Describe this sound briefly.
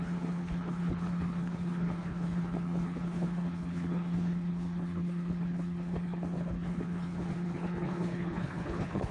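Small motorboat's outboard motor running at a steady cruising speed, a constant even hum, with wind buffeting the microphone underneath.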